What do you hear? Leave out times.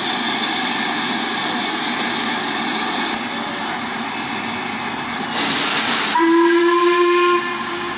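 Steam locomotive 6233 Duchess of Sutherland, an LMS Princess Coronation class 4-6-2: a steady hiss of steam.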